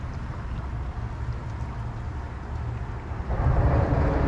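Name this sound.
road traffic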